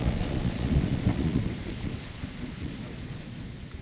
Dramatic overhead thunderclap
Hasty recording, so a little over on level but pretty dramatic thunderclap captured in urban area. Some rain evident.
Recorded using built-in mics of Zoom H2N